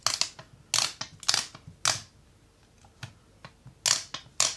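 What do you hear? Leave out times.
A dust removal sticker being dabbed onto and pulled off an iPhone's glass screen, each lift a short sharp peel.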